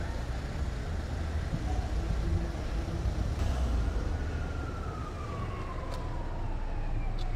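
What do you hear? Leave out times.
A distant siren wailing.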